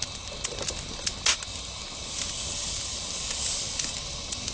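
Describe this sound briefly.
Wood fire crackling and popping under a wire grill, with meat sizzling on the grate.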